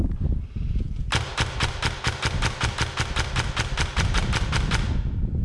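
Ares Amoeba airsoft electric rifle firing one sustained full-auto burst, about six or seven shots a second. The burst starts about a second in and lasts nearly four seconds, over a low rumble of handling noise.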